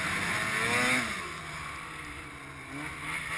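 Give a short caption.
Snowmobile engine running at high revs, its pitch rising and falling.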